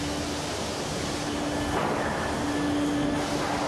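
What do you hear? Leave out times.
Sawmill log-processing machinery running.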